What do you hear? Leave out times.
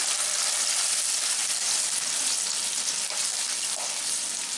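Tomato and dried red chilli paste sizzling in hot oil, butter and fried garlic in a non-stick pan as it is stirred with a wooden spatula. The sizzle slowly dies down as the paste cools the oil.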